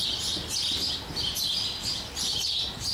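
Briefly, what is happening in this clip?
Small birds chirping.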